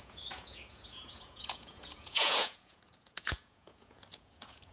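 Small birds chirping rapidly and repeatedly for the first two seconds. Then a short loud rustling, scraping noise about two and a half seconds in, and a single sharp knock a second later, followed by a few faint clicks.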